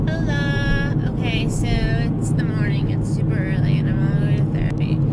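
Steady low rumble of a moving car's engine and road noise inside the cabin, under a woman talking.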